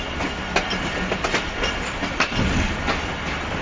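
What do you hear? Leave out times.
Passenger train coach wheels clattering over rail joints and pointwork, with the steady running rumble of the moving carriages, heard from an open door of the coach as the express runs into a station.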